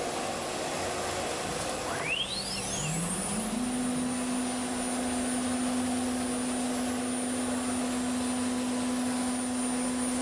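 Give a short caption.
1325 ATC CNC wood router at work, its spindle and gantry running with a steady machine noise while it machines a wood panel.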